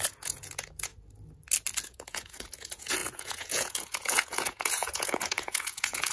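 Foil Pokémon booster pack wrapper being torn open and crinkled by hand: irregular crackling rustles, quieter for a moment about half a second in, then dense and continuous from about one and a half seconds in.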